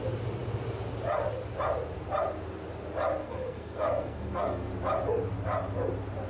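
A dog barking over and over, short barks about two half a second in runs that begin about one and a half seconds in, over a steady low hum.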